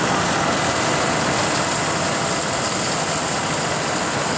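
Steady, dense din of diesel farm machinery running: a John Deere 5310 tractor pulling a seed drill through loose straw, and a combine harvester working nearby.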